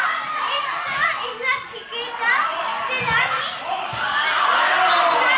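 Young footballers' voices calling and shouting to one another during play, several high-pitched voices overlapping, busier in the second half.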